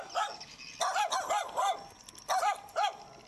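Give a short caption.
A dog barking loud and fast, in quick runs of several barks with short pauses between them.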